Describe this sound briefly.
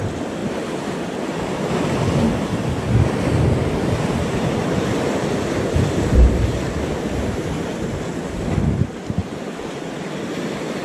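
Sea waves washing and splashing against concrete breakwater blocks, with wind buffeting the microphone in low rumbling gusts now and then.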